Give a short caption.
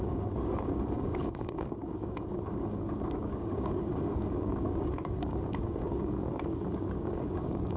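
Steady wind rush and road rumble from a bicycle rolling over pavement, picked up by a handlebar-mounted GoPro, with a few faint clicks and rattles.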